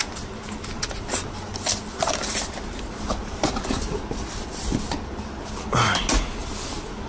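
Hands handling a cardboard phone box and its paper insert: light rustles, scrapes and small clicks, with one sharper tap about six seconds in.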